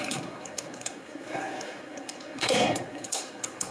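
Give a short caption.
DeWalt cordless driver running in short bursts, driving screws to fasten a round metal electrical box to a wooden joist, with clicks and knocks from handling the box and tool.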